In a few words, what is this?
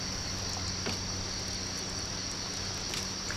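insects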